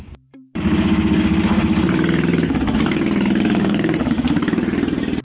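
Racing go-kart's small engine running as the kart is driven, its note wavering a little. It starts suddenly about a second in and cuts off near the end.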